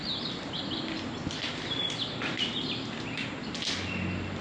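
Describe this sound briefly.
Footsteps crunching through dry leaves and brittle fallen branches, several sharp crackles and snaps.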